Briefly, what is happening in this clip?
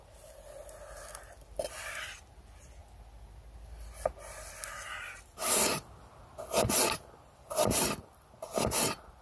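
Chef's knife cutting fresh ginger on a wooden cutting board.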